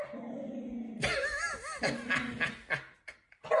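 A pet dog growling and whining in a drawn-out, talking-like grumble: a low sustained growl, a higher wavering whine about a second in, then the low growl again.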